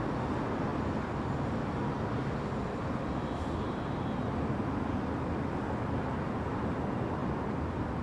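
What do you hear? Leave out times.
Steady noise of heavy expressway traffic.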